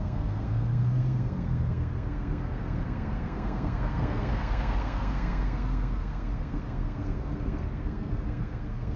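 Road traffic at a city intersection: cars passing close by with a steady engine rumble and tyre noise. One car sweeps past about five seconds in, its hiss rising and fading.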